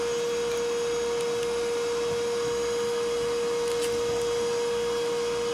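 A steady hum on one even pitch, held level throughout over faint background hiss; no distinct cutting or knocking sounds stand out.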